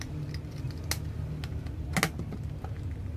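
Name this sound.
toy car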